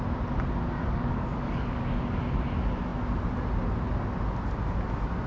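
Steady low background rumble of urban ambience, with a faint steady hum for the first few seconds that stops about two thirds of the way in.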